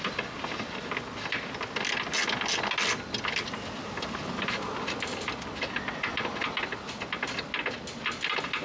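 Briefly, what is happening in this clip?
Hand ratchet clicking in quick runs, with short pauses, as long T40 Torx screws are backed out.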